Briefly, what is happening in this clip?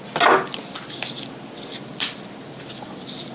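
A knife blade cutting and prying at the plastic fastening on the underside of a die-cast toy car: a few sharp snaps and clicks spread through, with faint small ticks between them.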